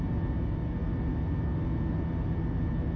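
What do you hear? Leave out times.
Jet airliner's engines and airflow heard from inside the cabin, shortly after take-off.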